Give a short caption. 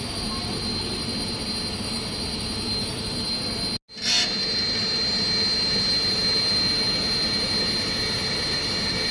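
Automatic scallop lace cutting machine running steadily as it trims the scalloped edge of eyelet lace: a continuous motor hum with a high whine.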